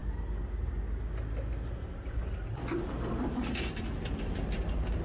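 Car engine running, a steady low hum. About two and a half seconds in, a few sharp clicks and knocks come in over it.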